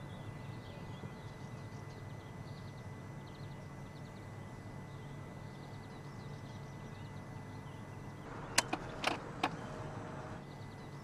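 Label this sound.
ambient noise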